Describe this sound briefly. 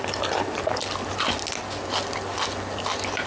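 Close-miked eating: biting and chewing jumbo squid in spicy sambal, with an irregular run of short wet clicks and smacks from the mouth and fingers.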